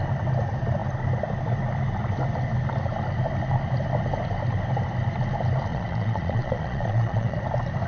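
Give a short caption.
Steady churning of circulating water in a fish tank, heard underwater: a constant low rumble with a bubbling hiss and a faint steady high whine.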